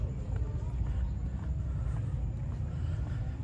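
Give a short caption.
Street ambience on a phone carried while walking: a steady low rumble with faint distant traffic.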